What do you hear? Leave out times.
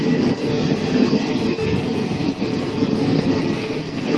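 Steady low mechanical rumble with a few faint steady tones above it.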